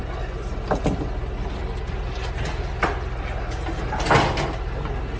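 A steady low hum with a few short knocks, about half a second in and two and a half seconds in, and a louder scraping clatter about four seconds in.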